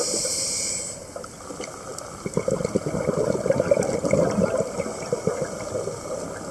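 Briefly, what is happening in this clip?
Scuba diver breathing through a regulator underwater.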